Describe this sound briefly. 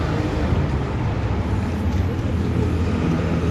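Steady low hum under the constant background noise of a busy street, with no distinct event standing out.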